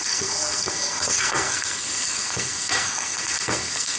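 A plastic spoon stirring chicken and vegetables in a pan of sizzling curry, with a faint steady sizzle and scattered scrapes and taps of the spoon against the pan; the sharpest tap comes near the end.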